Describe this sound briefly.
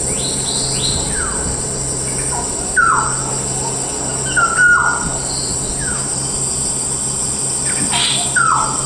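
Birds calling in the open over a steady high insect drone.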